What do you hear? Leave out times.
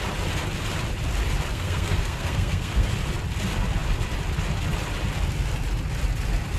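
Torrential rain drumming on a car's roof and windscreen, heard from inside the cabin, with a steady low rumble underneath.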